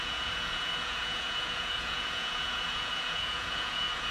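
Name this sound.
heat gun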